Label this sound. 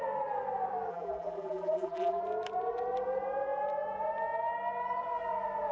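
air raid siren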